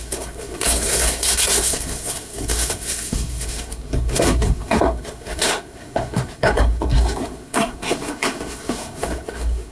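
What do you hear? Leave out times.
Cardboard trading-card hobby box being opened and handled.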